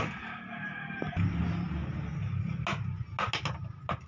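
A bolo (machete) blade knocking into a short section of bamboo to split it in half. There is one sharp chop right at the start and four more quick knocks in the second half.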